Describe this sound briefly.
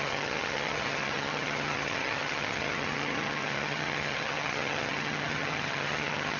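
Fishing boat's inboard diesel engine running steadily and loud, heard close up inside the engine room.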